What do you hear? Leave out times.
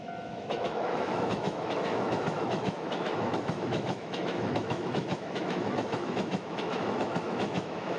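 Japanese level-crossing warning bell ringing a steady, repeating ding.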